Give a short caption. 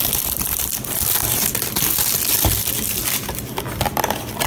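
Shrink-wrapped cardboard trading card box being unwrapped and torn open by hand: plastic wrap crinkling and tearing, and cardboard ripping.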